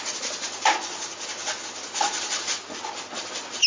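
Paintbrush scrubbing thinned oil paint onto a painting board, a soft rasping rub in quick, repeated strokes. Near the end a short, loud high chirp cuts in.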